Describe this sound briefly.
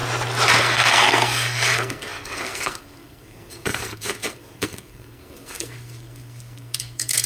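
Packaging torn open and crinkled by hand, in two rough stretches.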